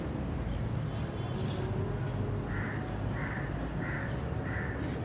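An animal calling five times in quick succession, short cries about two-thirds of a second apart in the second half, over a steady low rumble.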